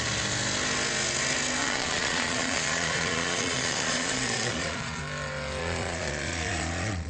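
Drag car, a Fox-body Ford Mustang, doing a burnout: the engine is held at high revs with a dense hiss of spinning rear tyres. About a second before the end the tyre noise cuts off and the engine drops to a lower, steadier note as the car rolls forward.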